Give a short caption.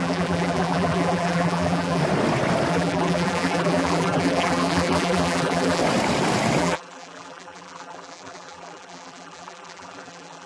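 Stream water rushing over mossy rocks, loud and steady.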